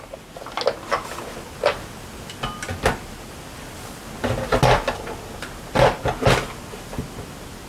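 Plastic toy tank being picked up and moved aside by hand: light clicks and scrapes, then three louder knocks, one about five seconds in and two around six seconds.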